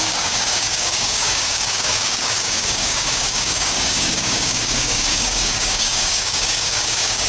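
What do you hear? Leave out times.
Water spilling over the ledge of a shallow stone courtyard pool, a steady rushing, splashing hiss, with a low rumble beneath it.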